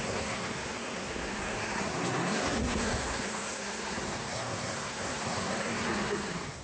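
Small quadcopter drone's propellers and motors buzzing close by in a steady multi-tone whine. The pitch swoops up and down as it manoeuvres, loudest about three seconds in, then falls in pitch and level near the end as the drone is taken in hand.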